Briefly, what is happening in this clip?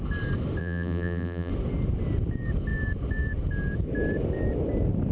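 Wind rushing over the microphone in paraglider flight.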